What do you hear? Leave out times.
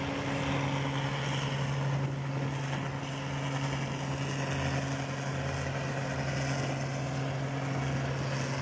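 Fendt Favorit 612 LSA tractor's six-cylinder diesel engine running hard under full load as it drags a tractor-pull sled, holding a steady note.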